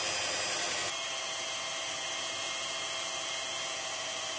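Electric drill in a homemade drill-press stand running at steady speed, its twist bit cutting a hole through a steel flat bar with a steady high whine. Near the end the drill is stopped and its whine falls in pitch as it spins down.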